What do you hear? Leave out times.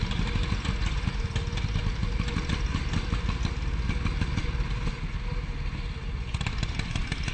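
Indoor rental go-kart engine running hard under throttle, heard close up from the kart itself. The note dips briefly a few times, as when lifting off for corners.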